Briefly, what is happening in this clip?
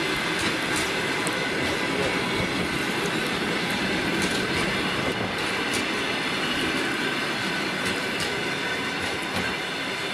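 Passenger railway coaches rolling past: a steady rumble of steel wheels on the rails, with scattered clicks as the wheels cross joints and points, and a faint thin squeal now and then.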